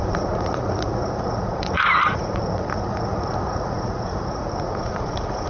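Crickets or other night insects chirring steadily in a high, slightly pulsing tone, with a few faint clicks. About one and a half seconds in, a short, louder noise of under half a second stands out.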